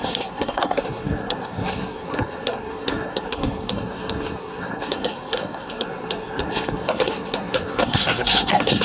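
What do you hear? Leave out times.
Mountain bike rolling over a rough, overgrown track.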